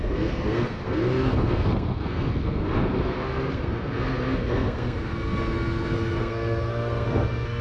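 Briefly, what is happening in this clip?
Yamaha Zuma scooter's two-stroke engine, fitted with a Malossi 70 cc cylinder kit and Malossi expansion pipe, revving under way.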